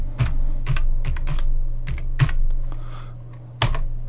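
Computer keyboard typing: an uneven run of about eight single keystrokes as a word is typed, ending with a louder keystroke just before the end, the Enter key that submits the search.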